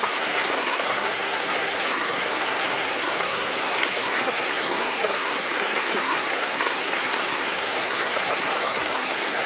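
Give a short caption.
Steady rush of running water: geyser runoff splashing down a narrow channel in a mineral bank into a flowing river.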